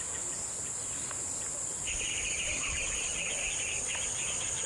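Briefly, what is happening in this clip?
Steady, high-pitched shrill of crickets and other insects.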